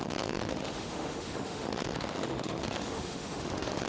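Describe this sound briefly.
Steady rush of wind buffeting the microphone of a camera mounted on an unpowered RC slope glider in flight, the airflow of the glider's speed through the air.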